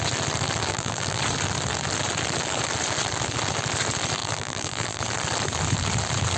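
Heavy rain falling steadily: a dense, even patter of many small drops.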